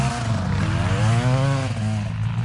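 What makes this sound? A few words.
motorcycle engine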